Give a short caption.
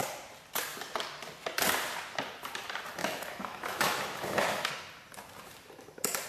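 Cardboard-and-plastic blister packaging of a Mattel WWE action figure being torn and pulled open by hand: a series of sharp crackles and longer rustling tears.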